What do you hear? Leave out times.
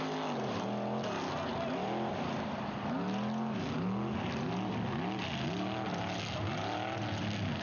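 Mud racing truck engines revving hard through a mud pit, the pitch rising and falling again and again with throttle and wheel spin.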